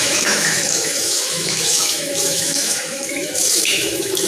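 Water running from a tap into a washbasin and splashing over hands being rinsed under the stream, briefly louder a little past three and a half seconds in.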